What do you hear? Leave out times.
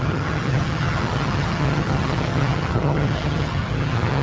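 Boat motor running steadily under way, a constant low drone, under the rush of the wake water and wind buffeting the microphone.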